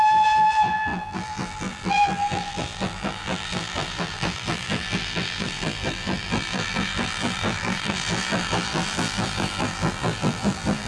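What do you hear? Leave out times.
Steam locomotive whistle.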